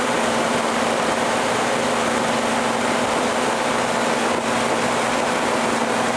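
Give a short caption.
Light propeller aircraft in flight: a steady engine and propeller drone with a constant hum and rushing air noise, unchanging throughout.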